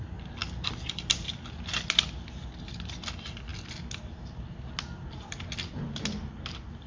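Plastic parts of a Transformers Legacy United Sandstorm action figure being handled and pegged together: scattered light clicks and clacks at irregular intervals as pieces are pushed into place.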